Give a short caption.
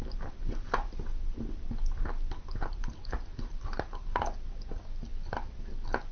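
A person chewing moist edible clay close to the microphone: soft, sticky mouth sounds with irregular small clicks and no crunch. The clay is wet and stretchy, and it does not squeak.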